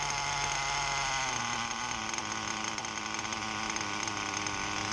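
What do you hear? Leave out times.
Hyper .28 nitro engine in an RC buggy running on test while its three-needle carburettor is being tuned. The pitch shifts up and down.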